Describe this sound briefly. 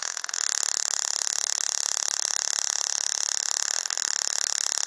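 Small tabletop Tesla coil arcing from its metal sphere topload to a hand-held screwdriver: a steady, rapid crackling hiss of the spark discharge.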